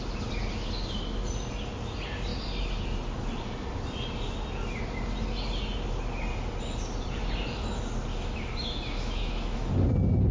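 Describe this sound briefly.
Small birds chirping and singing faintly, many short calls over a quiet outdoor background.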